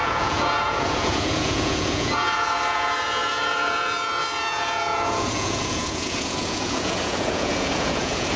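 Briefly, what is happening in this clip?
Nathan P5 five-chime air horn on a Norfolk Southern GE C40-9W locomotive blowing two long blasts for a grade crossing.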